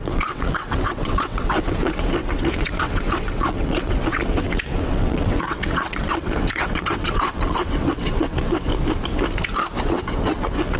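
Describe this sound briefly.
Close-miked eating of garlic cloves and chili-sauce marinated shrimp: wet chewing, crunching and lip smacks, a dense run of small clicks and squelches throughout.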